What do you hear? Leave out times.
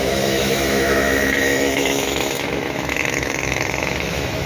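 Steady engine noise from jets and vehicles at an airport.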